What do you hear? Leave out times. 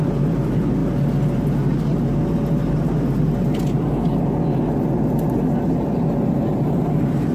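Steady cabin noise of an Airbus A330-200 in flight.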